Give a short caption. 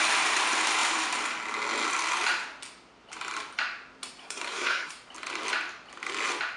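Lionel O-gauge steam locomotive running on three-rail tinplate track under DC power, its motor, gears and wheels making a mechanical whirr.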